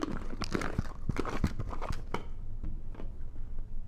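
Plastic packaging crinkling and rustling as items are handled, with a few sharp crackles, busiest in the first two and a half seconds and quieter after.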